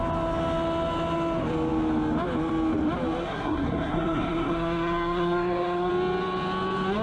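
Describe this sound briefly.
Racing sidecar outfit's engine at high revs, heard onboard at speed: the note sags and climbs again, with several abrupt jumps in pitch at gear changes, over steady wind and road rush.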